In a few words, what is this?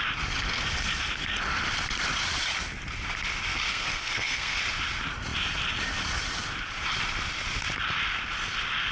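skis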